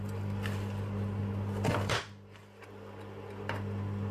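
Kitchen knife slicing an onion on a chopping board: a few separate knocks of the blade against the board, the loudest about two seconds in, over a steady low hum.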